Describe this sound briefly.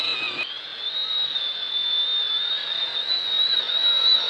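Electric motors and geared drivetrains of radio-controlled rock crawlers whining as they crawl over rock.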